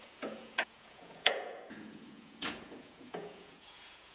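A handful of sharp metallic knocks and clinks, about five in four seconds and the loudest about one and a half seconds in, each with a short ring. It is an aluminium workpiece being handled at a stopped metal lathe.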